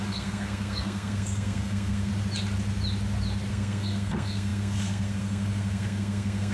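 A small bird chirping: short high chirps in loose runs, about two a second, over a steady low hum. A few faint knocks.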